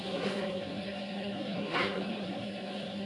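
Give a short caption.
Światowit M4 impeller washing machine running a wash: its EDA SED-110-4 capacitor-run motor hums steadily while the impeller churns the water and clothes in the tub.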